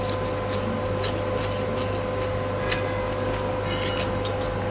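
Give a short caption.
Close-up eating sounds: chewing a mouthful of shredded vegetable, with small scattered clicks and ticks from the metal fork, over a steady hum.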